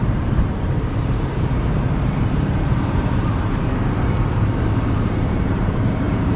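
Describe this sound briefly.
Steady city street traffic noise: a continuous rumble of vehicles on the roadway.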